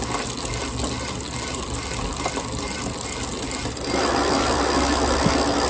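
Chain and rear wheel of a Philodo H8 e-bike whirring as the wheel spins on a stand, the chain running over a newly fitted 7-speed freewheel. The sound gets louder about four seconds in.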